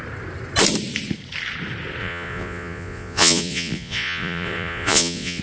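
Three single shots from a budget polymer-built AR-15 rifle, spaced a couple of seconds apart. Each is followed a little over half a second later by a faint distant clang: the bullet hitting a steel target at 200 yards.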